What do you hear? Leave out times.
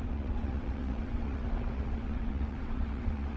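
Underground U-Bahn station platform ambience: a steady low rumble with a constant hum under it.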